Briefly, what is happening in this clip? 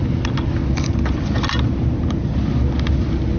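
Small, scattered clicks and taps of metal tweezers working against the plastic case of a Philips DigiTrak XT Holter monitor as its rubber grommets are pried out.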